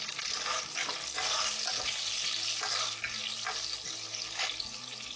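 Chopped onions and bay leaves sizzling in hot oil in a stainless steel pot, stirred with a spatula that scrapes across the pan bottom several times.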